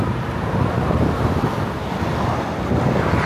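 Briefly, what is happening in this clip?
Road traffic with a diesel semi truck's engine running as the tractor-trailer drives along the road.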